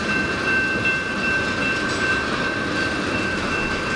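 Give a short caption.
Freight train of tank cars rolling through a grade crossing: a loud, steady rumble and clatter of wheels on the rails. Over it, the crossing's bell rings on without a break.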